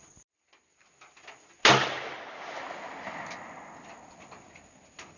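A single shot from a .357 revolver firing a .38 round, sharp and loud, followed by a long echo that dies away over about three seconds.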